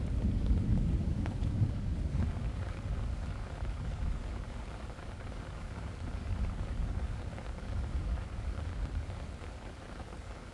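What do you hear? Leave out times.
Rain falling.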